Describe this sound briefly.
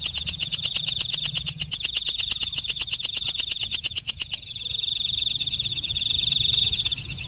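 Walang kecek, a green leaf-winged katydid, calling.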